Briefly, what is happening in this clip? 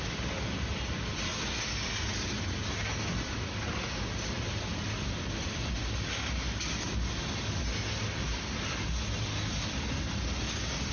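Norfolk Southern freight train rolling past steadily: a continuous low rumble of car wheels on the rails, with scattered clacks.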